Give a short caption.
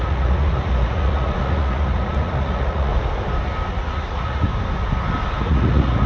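Two Rolls-Royce Trent 800 turbofans of a Boeing 777-200ER at takeoff power: a deep jet rumble with a steady high whine, fading gradually as the airliner rolls away down the runway.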